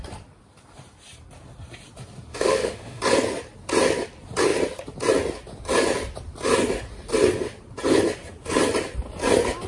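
Footsteps crunching in deep, packed snow, starting about two and a half seconds in and repeating at a steady walking pace of about one and a half steps a second.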